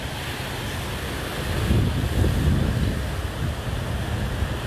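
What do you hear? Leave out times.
Wind buffeting the microphone in irregular gusts over the steady wash of sea surf.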